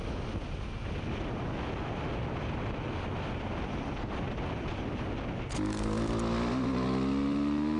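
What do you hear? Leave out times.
Motorcycles riding at speed, mostly a steady rush of wind and road noise.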